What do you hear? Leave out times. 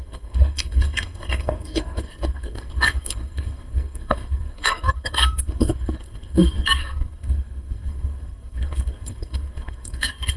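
Close-miked eating of instant noodles in soup: slurps and chewing, with scattered clinks of a metal spoon and fork against a ceramic bowl. A steady low rumble lies underneath.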